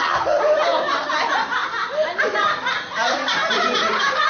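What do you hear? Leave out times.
People laughing and chuckling amid overlapping chatter.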